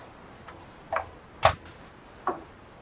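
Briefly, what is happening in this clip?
Five short, sharp clicks at uneven intervals over quiet room tone.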